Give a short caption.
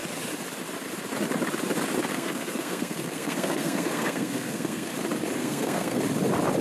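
A sled sliding down a snowy hill.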